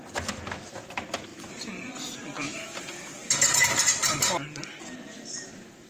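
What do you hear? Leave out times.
Indistinct talking that is not picked out as words.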